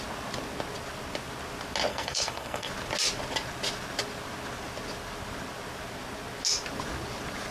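A few short sharp clicks and small knocks, the loudest about three seconds in, from a battery-powered electric fly killer lamp being handled and its switch pressed.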